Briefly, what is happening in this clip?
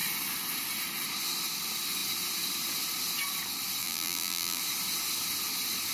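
Large vertical band saw running steadily, its blade cutting wooden boards as they are fed through, a continuous high-pitched machine noise.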